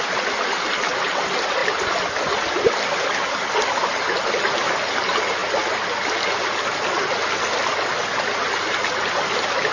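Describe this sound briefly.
Steady trickling water in an aquarium, as from the filter return splashing into the tank.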